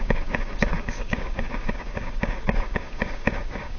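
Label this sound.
fishing reel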